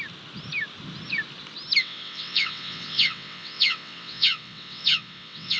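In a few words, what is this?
eagle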